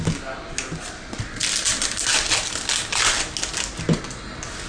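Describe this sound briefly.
Hockey card pack wrappers crinkling and tearing as packs are ripped open and cards handled, in about seven short bursts of crinkling separated by quieter gaps.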